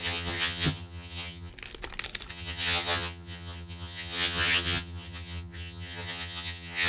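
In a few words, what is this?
card pack wrapper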